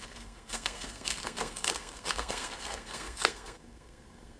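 Paper towel crinkling and rubbing as it wipes excess black marker off an engraved metal letter ring, in a run of short, faint scrubbing strokes that stop about a second before the end.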